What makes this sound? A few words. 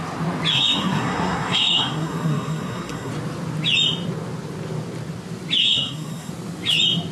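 bird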